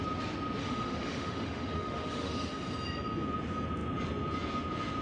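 A long double-stack container freight train rolling through the curves of the Spiral Tunnels, a steady rumble of railcars with a continuous high wheel squeal, joined by a brief higher squeal about two seconds in.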